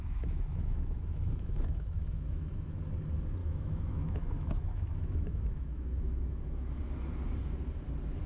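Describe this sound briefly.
Car cabin noise while driving: a steady low engine and tyre rumble heard from inside the car.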